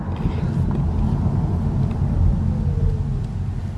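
Steady low rumble of a car heard from inside its cabin, with a faint whine gliding slowly down in pitch around the middle.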